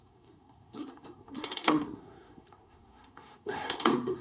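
Torque wrench ratcheting as a bolt is tightened to torque, in two short bursts of rapid clicks, about half a second in and again near the end.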